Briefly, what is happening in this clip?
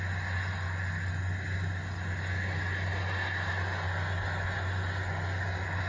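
Steady engine drone running at a constant speed, with no change in pitch or load.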